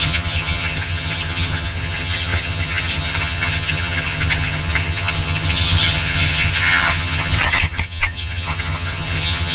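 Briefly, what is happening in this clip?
Mountain bike rolling fast downhill on a gravel track: a steady crunch and rumble of the tyres on loose stones, with frequent sharp clicks and clatters from the bike jolting over bumps.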